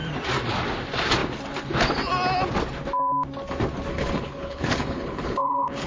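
Onboard audio of a Hyundai i20 WRC rally car crashing and rolling: a loud jumble of engine noise and repeated hard knocks and crunches as the body strikes the ground. The sound cuts out briefly twice in the second half.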